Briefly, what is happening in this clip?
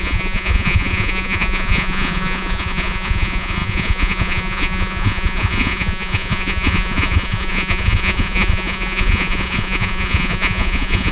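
Suzuki V-Strom's V-twin engine running at a steady cruising speed, with wind rushing over the microphone.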